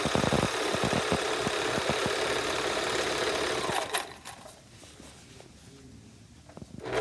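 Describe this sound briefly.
Serger (overlock sewing machine) running, stitching the sides of PUL-and-fabric bag pieces in a continuous chain.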